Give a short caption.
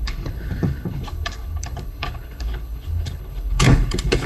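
Plastic pry tool working along the seam of an HP 15t laptop's bottom case, the case's plastic clips clicking and snapping loose irregularly.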